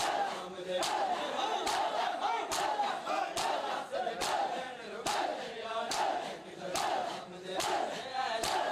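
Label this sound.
chest-beating crowd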